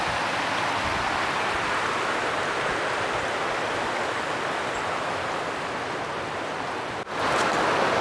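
Steady rushing of a mountain river, the Tuckasegee, a sound like distant traffic. It dips for a moment about seven seconds in and comes back slightly louder, with faint light crackles.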